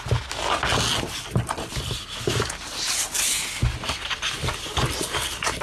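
Sheets of linen-textured card paper being turned over and handled on a tabletop: a run of swishes, flaps and light taps, busiest about half a second in.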